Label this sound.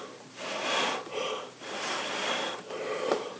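breath blowing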